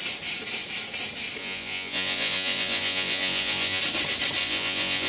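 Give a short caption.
Vintage workshop-type single-cylinder horizontal steam engine running sweetly on live steam, its exhaust giving a steady, fast, rhythmic chuffing hiss.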